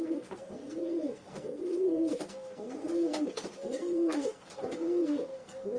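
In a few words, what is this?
pigeon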